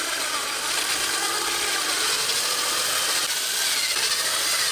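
Power drill running steadily, its bit grinding and cutting into the brittle plastic of a fuel pump housing to widen the fuel pressure regulator's cavity.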